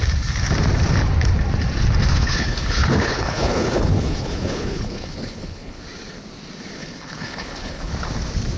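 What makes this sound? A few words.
wind noise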